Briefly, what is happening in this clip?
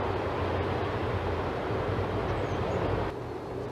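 Steady outdoor background rumble and hiss with a low hum, picked up by a yard livecam's microphone, like distant traffic or machinery.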